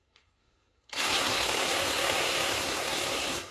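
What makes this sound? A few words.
impact wrench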